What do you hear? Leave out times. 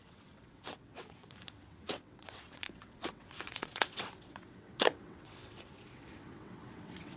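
Red Icee slime squeezed, pressed and stretched by hand, giving off sizzly, irregular crackles and pops.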